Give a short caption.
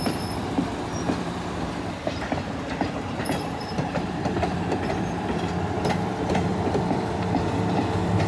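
Passenger coaches rolling past, their wheels clicking over the rail joints.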